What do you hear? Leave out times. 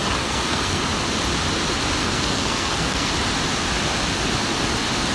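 Steady rushing of a waterfall and river: an even hiss that holds level throughout, with a few faint taps.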